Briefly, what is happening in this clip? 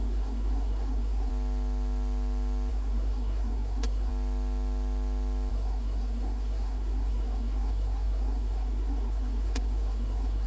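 Steady electrical mains hum at 50 Hz with a ladder of higher overtones, from the open microphone and sound system with nobody speaking.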